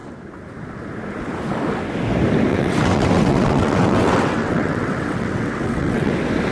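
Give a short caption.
Ocean surf.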